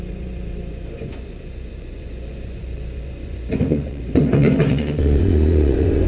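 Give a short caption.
Diesel engines of earthmoving machines running.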